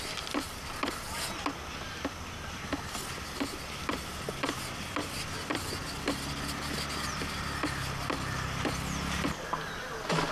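A metal knife blade knocking against a wooden board in steady strokes, about two sharp knocks a second, which stop about nine and a half seconds in.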